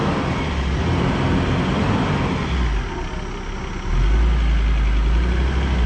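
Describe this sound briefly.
A 4x4's engine working hard under load as it tries to climb, with a long surge of noise from spinning tyres that can't find grip in the mud.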